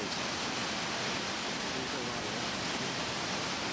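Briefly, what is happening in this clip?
Loud, steady roar of the Pistyll Rhaeadr waterfall: an even rushing of falling water with no let-up.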